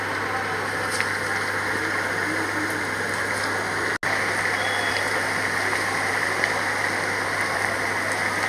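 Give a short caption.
Raw-banana and gram-flour koftas deep-frying in hot oil in a kadai: a steady sizzle with scattered small pops and crackles, over a low steady hum.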